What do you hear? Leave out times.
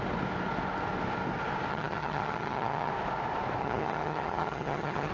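Steady engine and tyre noise inside a BMW M3's cabin while cruising at highway speed, with the engine note drifting only slightly.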